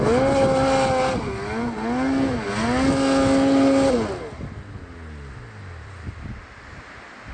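Ski-Doo Summit 850 two-stroke snowmobile engine revving hard in several bursts, rising, holding and dipping, as the sled works in deep powder. About halfway through the throttle comes off and the engine winds down to a much quieter low run.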